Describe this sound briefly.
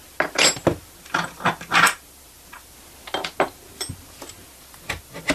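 Workbench handling sounds: an electric hand planer and plywood jig parts set down, shifted and knocked on a wooden bench.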